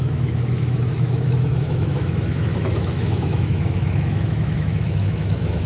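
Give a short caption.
Demolition derby car engines running loudly, rising and falling as they are revved.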